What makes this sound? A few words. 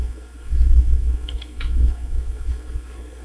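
drinking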